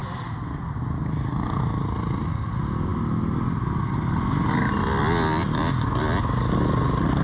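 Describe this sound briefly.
Dirt bike engines running hard, the revs rising and falling. The sound breaks off in several short, sudden gaps.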